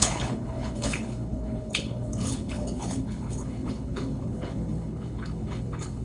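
Close-miked chewing and biting of fast food: wet mouth sounds with short clicks, the sharpest about a third of half a second in and another about one and a half seconds in.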